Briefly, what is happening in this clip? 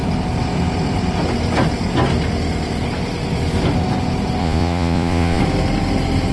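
Tata Hitachi Shinrai backhoe loader running steadily at idle while the backhoe arm is worked.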